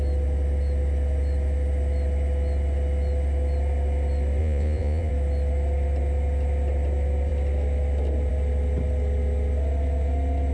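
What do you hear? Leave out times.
Steady low drone of a running vehicle engine with a constant hum over it, holding an even level throughout.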